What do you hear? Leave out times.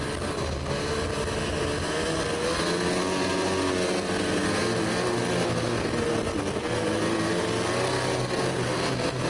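Ski-Doo Summit snowmobile's two-stroke engine running under way, its pitch wavering up and down with the throttle.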